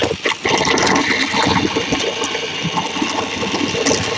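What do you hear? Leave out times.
Motorized plastic toy train, heard close up from a webcam riding on it.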